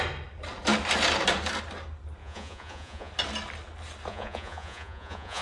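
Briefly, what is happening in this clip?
Dishes and cutlery being hand-washed in a soapy stainless-steel sink: irregular clinks and scrubbing as a fork is rubbed with a sponge under the suds.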